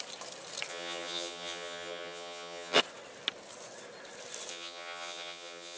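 Footsteps rustling and swishing through grass, with many small ticks and brushing sounds; one sharp, loud crack about two and a half seconds in, followed by a smaller click half a second later.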